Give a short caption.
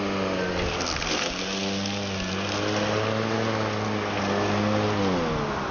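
Homemade robotic lawn mower running with a steady pitched hum.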